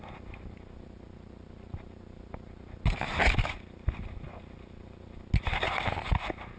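Camera handling noise: fingers rubbing and bumping on the camera and its microphone, in two rough, crackly bursts of under a second each and a short one at the end.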